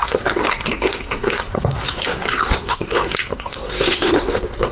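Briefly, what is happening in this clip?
Close-up eating sounds of fresh strawberries with whipped cream being bitten and chewed: juicy crunches and wet mouth smacks in an irregular stream.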